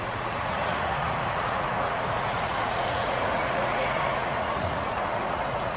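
Outdoor ambience: a steady, even background hiss with a few faint high bird chirps around the middle.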